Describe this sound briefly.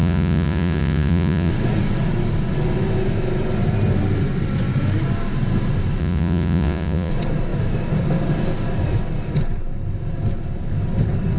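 Caterpillar 973C track loader's diesel engine running under load while it pushes brush, heard from inside the cab: a loud, steady, low drone with a wavering higher whine above it.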